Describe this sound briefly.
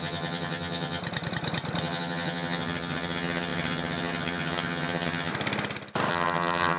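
The Chinese-made overhead-valve engine of a Cub Cadet walk-behind lawn mower.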